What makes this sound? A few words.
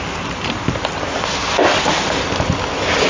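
hand tools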